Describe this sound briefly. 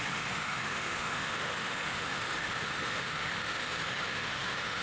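Fountain water falling and splashing into its pool, a steady rushing hiss.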